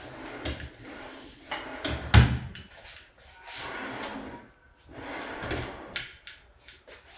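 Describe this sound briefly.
Wardrobe drawers on their runners being slid open and pushed shut several times, each stroke a short sliding rush.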